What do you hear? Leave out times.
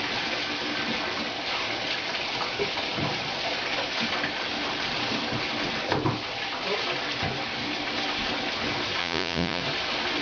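Bath tap running into a partly filled bathtub.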